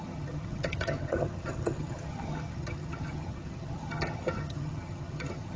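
Small clicks and taps of glass and metal as an inverted gas collection tube is handled in a ring-stand clamp, with two sharper clicks about half a second apart a second in, over a steady low hum.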